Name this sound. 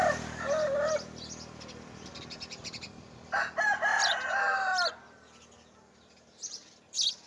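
chicken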